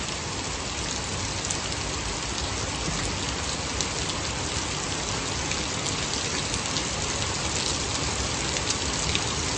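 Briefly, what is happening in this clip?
Heavy rain pouring onto waterlogged grass and puddles.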